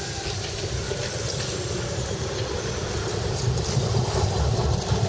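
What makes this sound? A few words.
tram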